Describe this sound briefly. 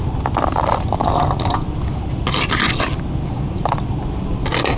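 Irregular crunching and tearing sounds in short bursts at uneven intervals, from food being handled during cooking.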